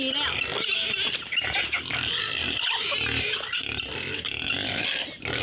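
Farm animals calling over one another in a dense, continuous clamour as they crowd around for feed.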